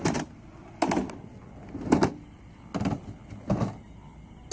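Skateboard on concrete: a series of about six sharp clacks, roughly one a second.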